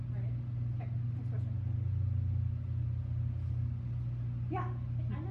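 A steady low hum under faint voices, with a short pitched voice sound about four and a half seconds in.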